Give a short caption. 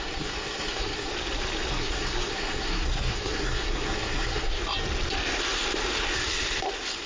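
Onion, garlic, chillies, tomato and curry leaves sizzling in oil in a large aluminium pot, with a metal utensil stirring and scraping and knocking against the pot.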